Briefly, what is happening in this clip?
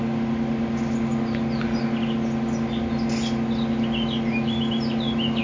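A steady low electrical hum.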